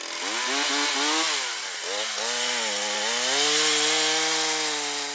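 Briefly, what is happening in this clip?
Ryobi two-stroke gas chainsaw starting up and revving, its pitch dipping a few times before it is held at high revs as the bar goes into a fallen tree log.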